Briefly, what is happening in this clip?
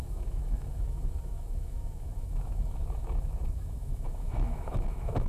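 Steady low rumble of a car's engine and tyres on the road, heard from inside the cabin.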